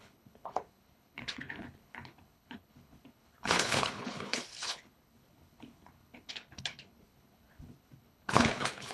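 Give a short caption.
Hands topping a pizza: a plastic bag of shredded cheese and parchment paper rustling and crinkling in short bursts, with scattered light clicks and taps.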